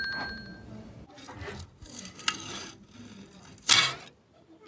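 Apple Watch timer alarm going off: rapid high-pitched beeping that stops about a second in, marking the timer done. A short loud noise about four seconds in.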